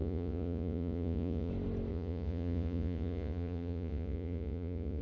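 Motorcycle engine running under way at a steady speed, its pitch holding nearly level.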